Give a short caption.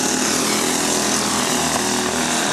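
Small go-kart engines running at race pace, several karts at once, their pitch rising and falling as they brake and accelerate around the track.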